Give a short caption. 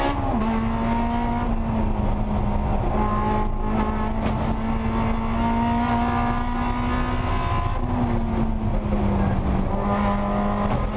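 Honda S2000 race car's four-cylinder engine at high revs, heard from inside the cockpit.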